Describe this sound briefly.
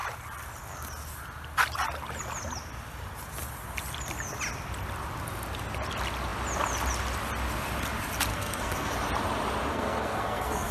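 A single-bladed paddle dipping and pulling through calm river water, with irregular drips, trickles and light splashes, as an inflatable canoe is paddled along.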